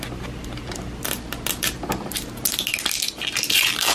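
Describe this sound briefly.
Plastic toy packaging crinkling as a hair capsule is unwrapped, with scattered clicks of hard plastic.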